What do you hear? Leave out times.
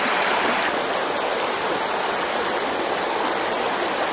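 A shallow, rocky creek running.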